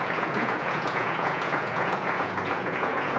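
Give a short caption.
Crowd of dinner guests applauding, many hands clapping steadily.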